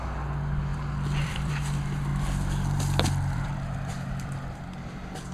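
Footsteps and rustling through dry brush and undergrowth, with a sharp snap or click about three seconds in, over a steady low drone.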